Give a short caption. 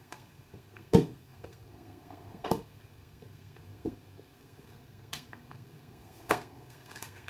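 Small metal parts of a watchmaker's lathe headstock clicking and tapping against each other as a split dust cover is worked onto the spindle. A few sharp clicks.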